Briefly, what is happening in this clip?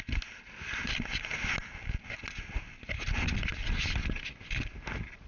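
Action camera held by a child bouncing on a trampoline: irregular thumps and knocks from handling and landings, with rushing wind noise on the camera's microphone.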